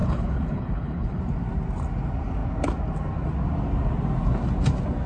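Mouth sounds of chewing a bite of Chicago-style stuffed pizza crust, with a couple of sharp clicks, the loudest one near the end, over a steady low hum.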